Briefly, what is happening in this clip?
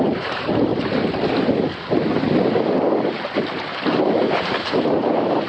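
Rushing water and a rider sliding down a fibreglass body slide, loud and surging through the turns.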